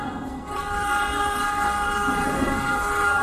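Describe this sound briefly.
Diesel locomotive air horn sounding a series of long blasts.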